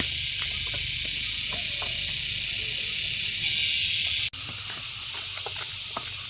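Steady high-pitched insect chorus from the trees, with a few faint light taps; it cuts out for an instant about two-thirds of the way through and carries on slightly quieter.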